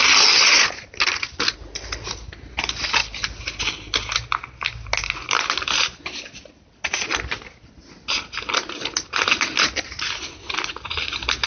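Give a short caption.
Paper being torn and crumpled in irregular bursts of crackling.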